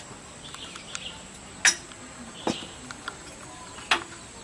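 A few scattered sharp metallic clicks and knocks, about three, from hands working on a stopped single-cylinder Dongfeng diesel engine and its belt drive; the engine is not running.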